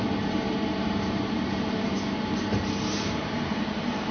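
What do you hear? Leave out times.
2012 SMW traction elevator heard from inside the car.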